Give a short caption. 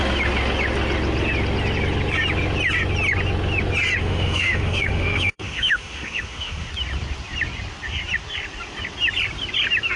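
A flock of two-week-old meat chicks peeping constantly in short, high, falling peeps, over the steady low hum of a compact tractor's engine.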